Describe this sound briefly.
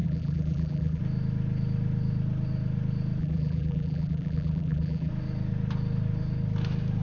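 Farm tractor engine running with its front loader raised.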